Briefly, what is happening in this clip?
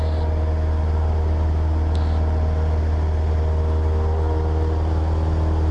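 Cessna 172's piston engine and propeller droning steadily in flight, heard inside the cabin.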